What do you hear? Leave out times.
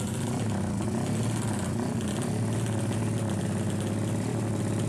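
Honda Tiger drag bike's bored-up 300cc single-cylinder engine running and being revved.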